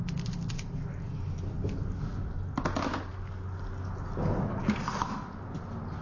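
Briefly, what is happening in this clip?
Boat motor running steadily, a constant low rumble.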